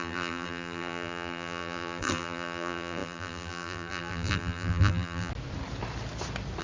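A heavy cleaver chopping stingray on a wooden log chopping block: one sharp, loud chop about two seconds in, then a few softer knocks and low thuds a couple of seconds later.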